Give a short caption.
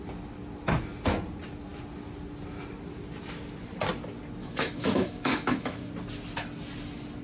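Scattered knocks and clicks of things being handled in a kitchen.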